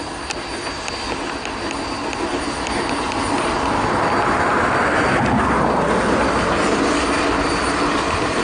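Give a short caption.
Ex-Canadian Pacific 4-4-0 steam locomotive No. 136 approaching and running past with its passenger coaches.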